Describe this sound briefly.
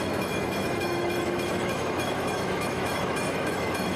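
Level crossing bell ringing fast and steadily over the rumble of a Metro suburban electric train passing.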